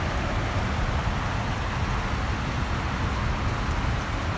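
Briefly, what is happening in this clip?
Steady, even hiss like rain.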